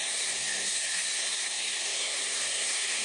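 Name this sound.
chainsaw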